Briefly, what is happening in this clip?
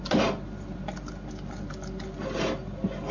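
Hands folding oiled bread dough in a glass baking dish: quiet handling sounds of the dough, with a few sharp knocks against the glass dish.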